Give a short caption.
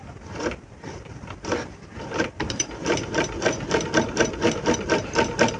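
Sarwas straight-stitch sewing machine test-stitching a scrap of cloth: a few slow, separate stitches.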